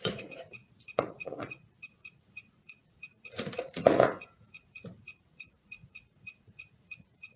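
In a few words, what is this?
EMF meter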